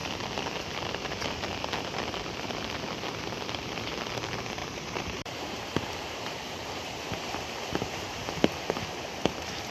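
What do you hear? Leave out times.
Heavy rain falling steadily on the floodwater of the paddy fields.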